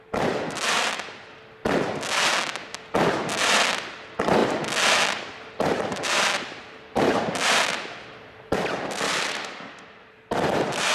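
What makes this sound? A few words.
firework barrage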